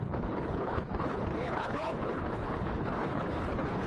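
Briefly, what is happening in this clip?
Loud, steady wind noise on the microphone of a bicycle-mounted camera during a fast downhill ride.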